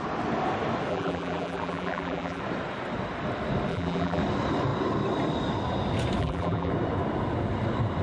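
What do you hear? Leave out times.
Pesa Swing 122NaSF low-floor tram passing close by.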